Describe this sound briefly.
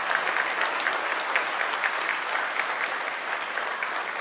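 Audience applauding.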